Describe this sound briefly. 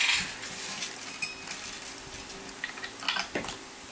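Scattered metallic clinks and clicks of a guitar string and Floyd Rose bridge hardware being handled during restringing.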